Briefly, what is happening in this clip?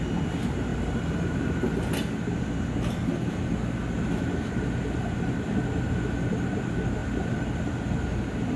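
Steady hum and rush of a fish room's aquarium equipment.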